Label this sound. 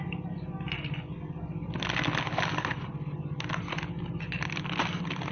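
plastic packaging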